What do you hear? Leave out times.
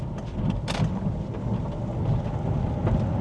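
A car driving on the road with a steady low tyre and road rumble, and scattered sharp clicks of small rocks picked up by sticky Goodyear Eagle F1 Supersport sports tyres.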